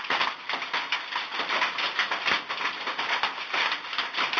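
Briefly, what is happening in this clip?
Large hailstones pelting down hard in a very loud, dense, unbroken clatter, striking the porch roof overhead and the ground.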